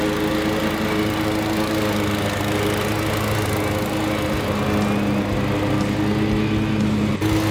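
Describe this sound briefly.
Wright ZK stand-on commercial mower running with its blades engaged, cutting through tall, thick grass: a steady engine and blade drone.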